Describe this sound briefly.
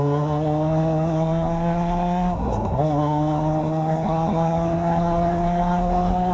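Formula Mazda's 13B two-rotor rotary engine heard from the open cockpit at racing speed, climbing in pitch through the gears with a sharp drop at each upshift.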